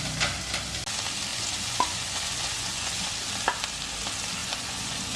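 Chopped ivy gourd, onion and grated coconut sizzling steadily as they are tipped into hot coconut oil in a kadai and scraped off the plate with a wooden spatula, with a few sharp clicks over the hiss.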